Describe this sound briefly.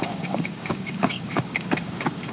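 Hoofbeats of a mustang moving around a dirt round pen.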